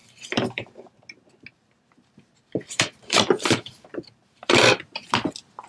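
A sheet of paper rustling as it is picked up and handled on a desk, in a string of short irregular bursts, the loudest about four and a half seconds in.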